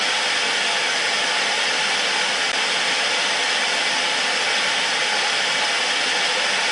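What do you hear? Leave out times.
Steady hiss of static from an old analog television receiving no signal.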